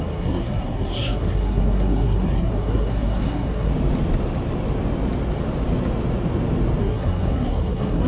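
Car engine and tyre noise on an unpaved road, heard inside the cabin: a loud, steady low rumble.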